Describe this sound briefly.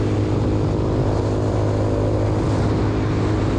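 Jasscol 200cc trike's engine running steadily at a constant cruising speed, a low even engine hum under a steady rush of wind and road noise.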